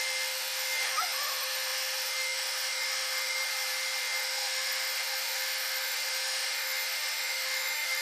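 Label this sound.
power drill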